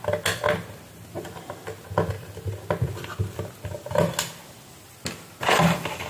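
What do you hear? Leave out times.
Irregular clicks, taps and scraping of a screwdriver and hard plastic parts being handled as an LED ceiling light is taken apart.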